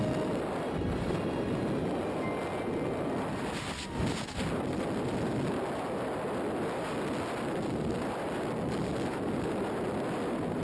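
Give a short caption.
Loud, steady rush of freefall wind buffeting the camera microphone during a tandem skydive.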